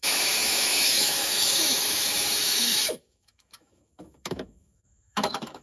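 Pneumatic air ratchet running steadily for about three seconds on a fastener and stopping abruptly, followed by a couple of short metallic clanks from the tools and parts.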